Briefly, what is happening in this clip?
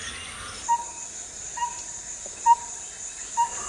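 Tropical forest ambience: a steady high-pitched insect drone.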